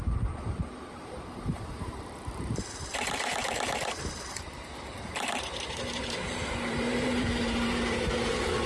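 Camera shutters firing in fast continuous bursts, a long one about three seconds in and a short one about two seconds later. Then a JR E127 series electric train approaching and running past, its motor hum and wheels on the rails rising in level over the last few seconds.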